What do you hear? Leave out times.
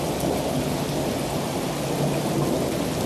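Steady rain falling during a thunderstorm, with thunder rolling in.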